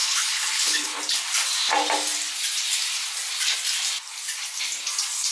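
Handheld shower head spraying water, a steady hiss with splashing.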